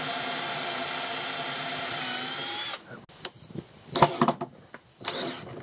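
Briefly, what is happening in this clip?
Cordless drill running at steady speed, boring through wood to pre-drill a hole so the board won't split.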